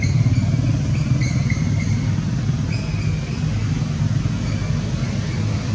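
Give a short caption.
Steady low rumble of distant motor traffic.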